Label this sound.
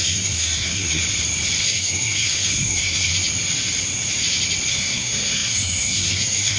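insect chorus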